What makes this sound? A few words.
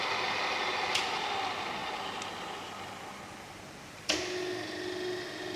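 drill press motor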